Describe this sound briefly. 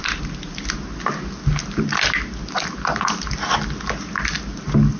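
Slime being stirred and squished with a plastic scoop in a glass dish: irregular sticky clicks and wet pops as the slime is folded and pulled.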